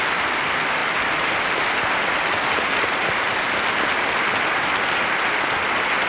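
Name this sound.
audience applause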